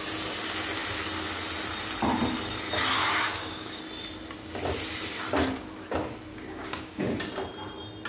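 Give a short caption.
Chicken curry masala sizzling in a kadai as spiced water is poured in.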